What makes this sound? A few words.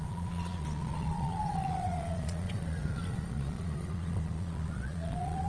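siren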